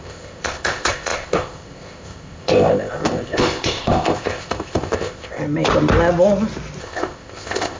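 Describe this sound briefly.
Disposable aluminium foil cake pans crackling and knocking against a granite counter as they are handled and shifted, after a wooden spoon scrapes batter inside one of them. Two clusters of sharp crinkly clicks.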